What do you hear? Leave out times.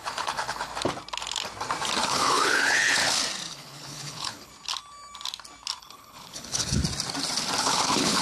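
Motorised LEGO toy trains running on plastic track: a small electric motor whirring with wheel and track rattle, broken by a few sharp knocks. The sound cuts off abruptly a few times.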